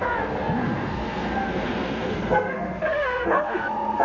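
Film monster cries, high and yelping with a wavering pitch, over a steady rushing noise that fades out about two and a half seconds in, when a new run of cries begins.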